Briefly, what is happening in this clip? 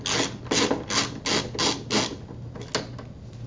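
Hand ratchet with a 1/4 inch socket clicking faintly as it backs out the screws that secure a refrigerator's front wheel adjuster assembly.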